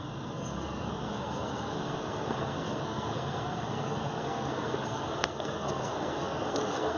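Steady outdoor background noise, with scattered faint, short high chirps and an odd soft click.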